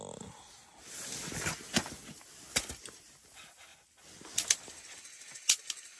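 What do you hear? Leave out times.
A series of sharp clicks and taps.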